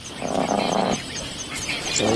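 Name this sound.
lion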